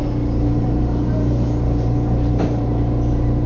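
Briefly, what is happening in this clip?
Steady low hum and rumble of an MTR East Rail Line Metro-Cammell electric train, heard from on board as it moves slowly along the platform.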